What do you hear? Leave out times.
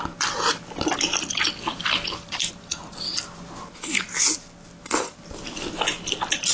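Close-miked chewing of soft, saucy cream pasta, with many short sharp mouth clicks throughout.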